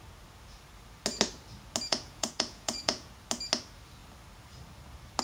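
Push buttons on a Bright Tech Developments bus destination-display keypad controller clicking as keys are pressed and released, each press a quick double click. Five presses come in quick succession from about a second in, then one more near the end.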